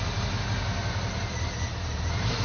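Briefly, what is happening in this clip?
Volkswagen Vanagon's gasoline flat-four engine running steadily after restarting from a flooded condition, its injectors plugged back in and timing adjusted.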